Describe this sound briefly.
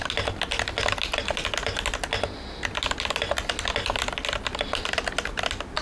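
Fast touch-typing, about 100 words a minute, on a Protozoa P.01 mechanical keyboard with lubed and filmed Tealios V2 linear switches, 45 g springs and an aluminium plate. The keystrokes form a dense, steady stream.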